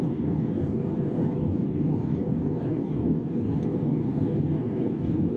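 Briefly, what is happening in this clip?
Steady, deep rush of airliner cabin noise in flight: engine and airflow noise heard from a window seat.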